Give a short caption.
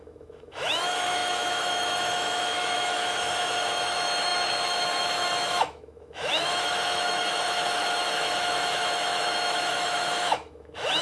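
Cordless drill boring into a solid SLA resin 3D print, running in three long bursts with short pauses between them, each starting with a quick rise in pitch. The bit grinds through the resin cleanly without cracking it.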